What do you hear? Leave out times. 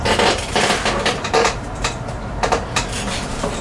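A stack of trading cards being gathered and squared up on a table mat.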